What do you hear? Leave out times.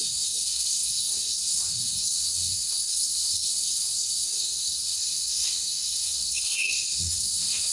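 Steady high-pitched chorus of forest insects buzzing and trilling.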